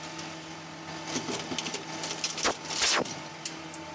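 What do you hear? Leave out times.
Steel tow chains clattering as they are dropped into a metal bin.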